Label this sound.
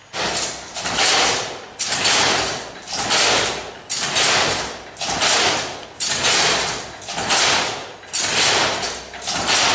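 loom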